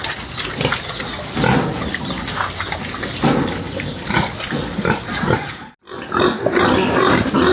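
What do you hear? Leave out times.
Pigs grunting and squealing as a Large White–Landrace litter of piglets suckles at the sow.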